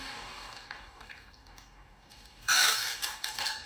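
A handful of small rocks dropped into a metal muffin tin, clattering sharply about two and a half seconds in and rattling as they settle over about a second, after a few faint clicks.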